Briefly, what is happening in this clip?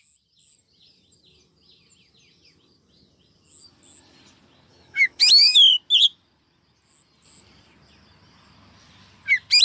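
Female oriental magpie-robin singing.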